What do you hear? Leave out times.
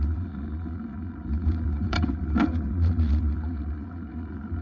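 Wind noise on the microphone of a camera riding on a moving bicycle, with scattered knocks and rattles.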